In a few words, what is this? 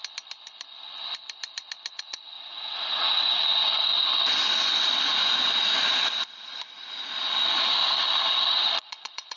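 hammer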